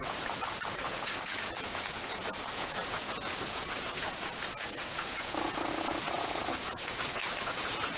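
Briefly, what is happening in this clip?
Guinea pigs chewing lettuce and carrot: faint, irregular crunching and clicking of small teeth.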